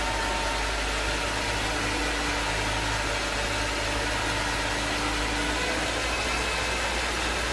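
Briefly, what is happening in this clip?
Mercedes engine with KE-Jetronic fuel injection running steadily at raised revs, held up for the EHA current test.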